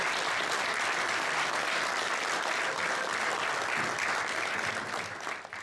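Audience applauding, a dense steady clapping that dies away in the last second.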